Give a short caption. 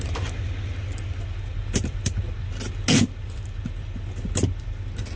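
Irregular clicks, crinkles and knocks of plastic clamshell packs and cardboard produce boxes being moved about by hand, over a steady low rumble.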